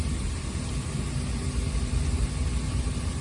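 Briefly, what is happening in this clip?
Bus engine running and road rumble heard from inside the moving bus, the engine note shifting as it changes speed.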